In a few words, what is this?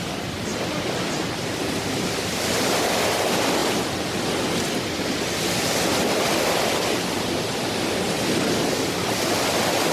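sea waves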